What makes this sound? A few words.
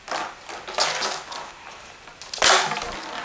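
plastic bottle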